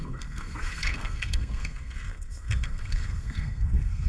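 Wind rumbling on the microphone, with scattered faint clicks and taps from handling fishing gear in an aluminum-sided canoe.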